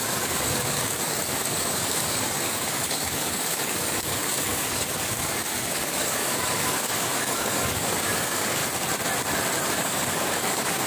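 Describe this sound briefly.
Heavy rain pouring steadily onto wet paving and metal barricades, an even, unbroken hiss.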